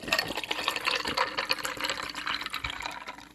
Sound effects > Objects / House appliances
FOODPour-Blue Snowball Microphone, CU Into Glass With Ice Nicholas Judy TDC
Pouring water into glass with ice.